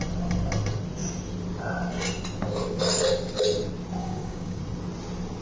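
Stainless steel puttu tube and its push rod knocking and scraping against a ceramic plate as the steamed puttu is pushed out and the tube lifted away: a few light clicks, a short clatter, then one sharp ringing clink about three seconds in.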